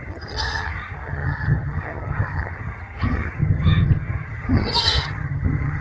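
Goats bleating several times, over low rumbles on the microphone that are loudest about four seconds in.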